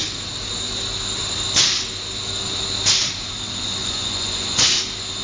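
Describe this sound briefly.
Errepi Vittoria 1600 automatic label-roll machine running with a steady hum and a high whine.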